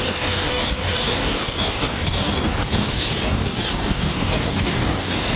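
Heavy wind rushing over the microphone of a Honda CG 160 Fan motorcycle at a steady highway cruise of about 80 km/h, with the single-cylinder engine running evenly underneath.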